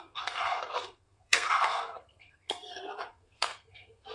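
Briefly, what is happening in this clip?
Steel spoon scraping across the bottom of a metal kadhai while stirring a thin tomato gravy.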